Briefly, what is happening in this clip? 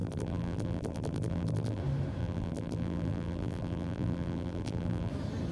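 Cockpit noise of an Embraer business jet taxiing: a steady low hum and rumble from the idling engines and rolling wheels, with frequent small clicks and rattles.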